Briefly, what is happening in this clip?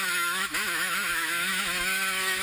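1993 Honda CR125 two-stroke single-cylinder engine on a motocross track, revving hard and climbing in pitch through the gears, its pitch dropping at each shift.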